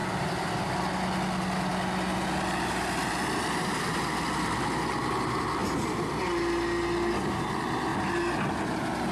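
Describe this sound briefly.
Hyundai Robex crawler excavator's diesel engine running steadily, with a hydraulic whine.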